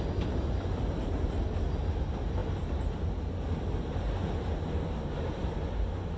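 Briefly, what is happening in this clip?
A 7 train of R188 subway cars running past on the elevated track.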